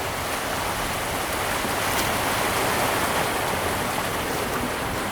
南濱公園, Hualien City - Sound of the waves
Sound of the waves, There are large cargo ships on the sea
Zoom H2n MS+ XY
Hualien County, Taiwan, August 2014